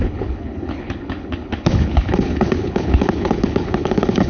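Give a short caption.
Fireworks display going off: a few separate sharp bangs.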